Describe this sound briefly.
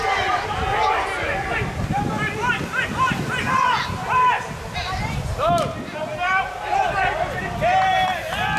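Many men shouting and calling over one another as rugby forwards maul from a lineout, with wind rumbling on the microphone.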